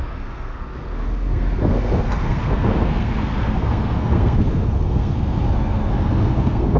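A car being driven: steady road rumble and wind on the microphone, growing louder about a second in.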